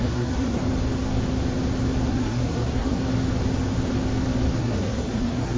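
Steady background hum and hiss with one constant low tone, with no events in it.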